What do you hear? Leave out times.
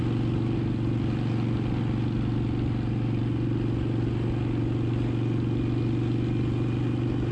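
Motorcycle engine and exhaust running at a steady highway cruise, a constant low drone that holds one pitch with no revving, mixed with wind and road rush from riding at speed.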